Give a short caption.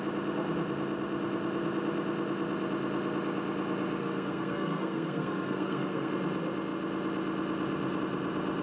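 Steady, unbroken drone of a radio-controlled 1:8 scale model vehicle running, its pitch constant throughout.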